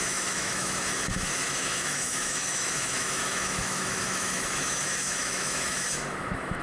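Gravity-feed spray gun hissing steadily as it sprays top coat, then cutting off suddenly about six seconds in as spraying stops. A quieter steady rush from the spray booth's air flow goes on underneath, with a brief knock about one and a half seconds in.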